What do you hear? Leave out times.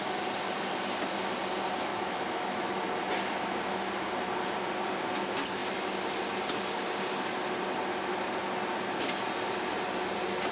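OMAC leather-belt edge-finishing line running: a steady whirring machine noise with a constant hum, as the strap feeds through the Shuttle unit's belt-driven rollers. A few faint clicks come through now and then.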